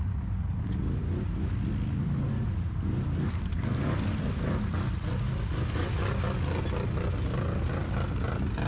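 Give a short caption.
ATV engine running steadily under load while driving through mud and water, with mud and water churning and splashing from the tyres.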